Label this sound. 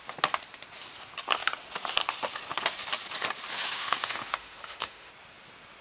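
paper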